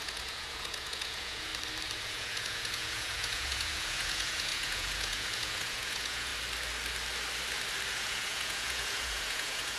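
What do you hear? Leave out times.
N gauge model trains running on the layout's track: a steady hissing rattle of small wheels and motors on the rails.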